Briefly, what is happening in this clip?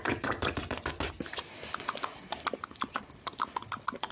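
Fast mouth sounds made close to the microphone.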